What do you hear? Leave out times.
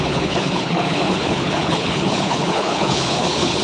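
Keihan 6000 series electric train pulling out of an underground station.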